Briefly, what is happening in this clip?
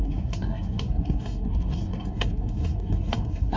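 Basset hound licking whipped cream from a small paper cup.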